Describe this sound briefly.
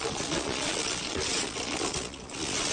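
Rummaging by hand through a storage bin of cookie-packaging supplies: irregular rustling of plastic bags with small knocks and clicks throughout.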